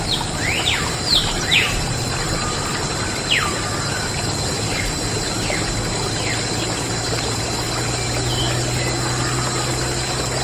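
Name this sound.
water and birds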